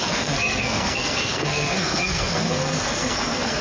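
Steady rush of a small stream running over rocks in wet forest, with a few short high bird chirps during the first two seconds.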